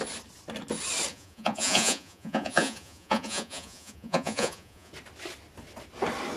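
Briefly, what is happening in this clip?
Wood rubbing and scraping with small knocks as a wooden workpiece is handled and seated on a wood lathe.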